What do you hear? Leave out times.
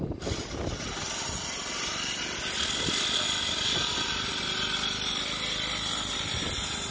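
Outdoor harbour ambience.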